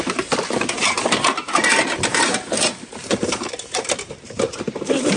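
Hands rummaging through a bin of mixed secondhand goods: plastic packaging crinkling and small objects knocking and clattering together in quick irregular bursts.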